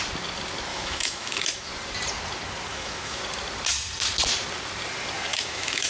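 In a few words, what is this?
air rifle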